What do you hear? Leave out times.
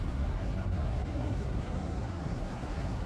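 Wind buffeting the microphone, heaviest in the low rumble, with the wash of breaking surf behind it.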